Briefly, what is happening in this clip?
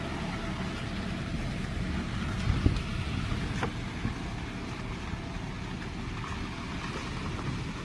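Engine of an HMC350 self-loading concrete mixer running steadily, with a few short sharp knocks here and there.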